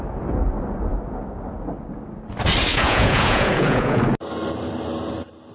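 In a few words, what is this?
wind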